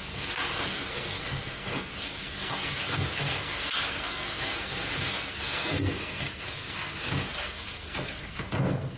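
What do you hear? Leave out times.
Kitchen handling sounds: scattered knocks and clunks as refrigerator doors and things inside it are opened, shifted and closed.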